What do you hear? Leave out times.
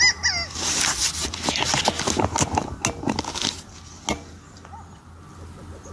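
Quail calling in a run of short, repeated, arched notes.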